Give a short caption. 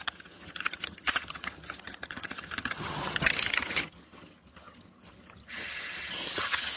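Crinkling and rustling as a coffee sachet and gear are handled.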